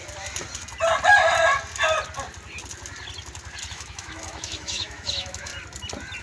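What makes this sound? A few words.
rooster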